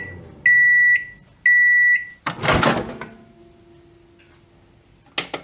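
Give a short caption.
Microwave oven finishing its cycle.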